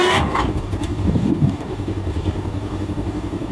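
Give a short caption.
Bravex 12-volt electric winch motor whining under load as it reels in its line and pulls a UTV up a ramp, the pitch sagging and recovering in slow waves.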